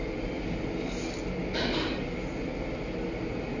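A person slurping Xinjiang banmian noodles: two short, hissy slurps, about a second in and just before two seconds in, the second louder, over a steady background hum.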